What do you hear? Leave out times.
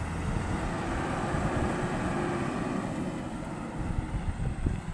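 Tata tipper truck's diesel engine running as the loaded-off truck pulls away over a dirt track.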